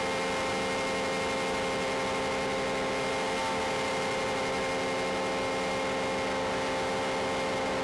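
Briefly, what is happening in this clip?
Motors and propellers of a radio-controlled model C-124 running at steady throttle in flight, heard from on board the model: a steady drone of several pitches over a rushing noise.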